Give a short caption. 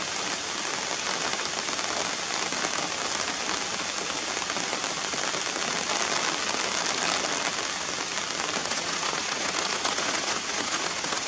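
Steady rain falling and splashing on wet ground and standing puddles.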